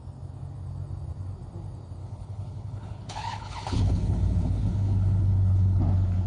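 Pickup truck engine running, then revving up and staying loud from about three and a half seconds in, after a short rushing noise.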